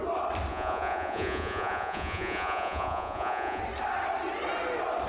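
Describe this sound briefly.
Step team stomping and clapping in rhythm while shouting in unison, over a cheering audience.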